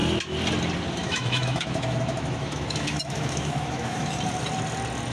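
Roadside traffic noise with a vehicle engine running nearby.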